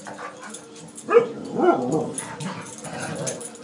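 Two dogs play-fighting and vocalizing: a short bark-like call a little over a second in, then a wavering, whining call about two seconds in, with softer whimpers between.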